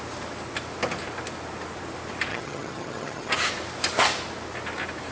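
Hands working a horn and its bracket into place in a car's front end: a few light clicks, then two louder brief scraping, rustling noises, over a steady low hum.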